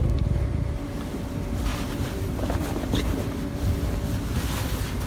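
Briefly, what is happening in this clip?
Clear plastic trash bags rustling and crinkling, with scattered knocks and thumps as someone climbs into a dumpster among them, over a steady background hum.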